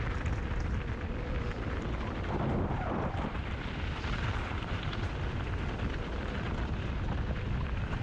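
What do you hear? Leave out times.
Heavy wind rumble on the microphone of a mountain bike's onboard camera, mixed with the tyres crunching and rattling over loose gravel on a fast descent.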